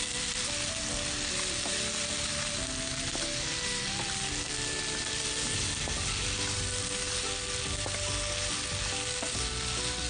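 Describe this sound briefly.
Cubed squash, long beans and green chilies sizzling steadily in oil in a wok, stirred and turned with a wooden spatula.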